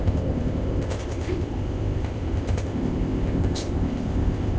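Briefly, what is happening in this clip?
Interior sound of a Scania N280UD compressed-biogas double-decker bus on the move: a steady low rumble from the engine and drivetrain.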